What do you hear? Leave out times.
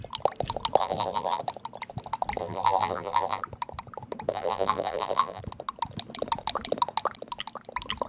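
Wet ASMR mouth sounds made close into the microphone with a hand cupped over the mouth.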